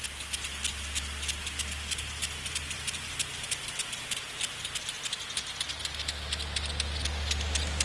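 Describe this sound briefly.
An engine idling, with a fast, even ticking rattle over a low steady hum.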